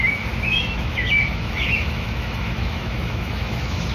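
A bird chirping, about five short calls in the first two seconds, over a steady low outdoor hum.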